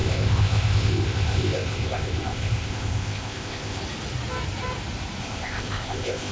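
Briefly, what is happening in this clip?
Heavy rain and traffic on a flooded city street: a steady hiss of rain and tyres on wet road.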